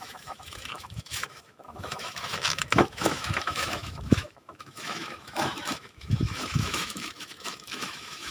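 Fishing net and gear being handled at the side of a wooden boat: irregular scrapes and rustles with a few sharp knocks, the loudest about four seconds in.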